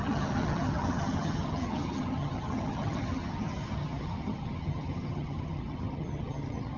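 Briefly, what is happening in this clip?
Road traffic noise from cars passing close by, a steady rumble that swells and fades several times as vehicles go past.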